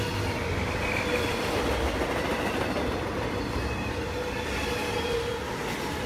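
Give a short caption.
Intermodal freight train's container and trailer cars rolling past: a steady rumble of wheels on rail with a continuous high squeal of wheels and flanges over it.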